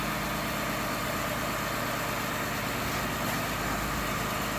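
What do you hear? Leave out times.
Truck engine running steadily.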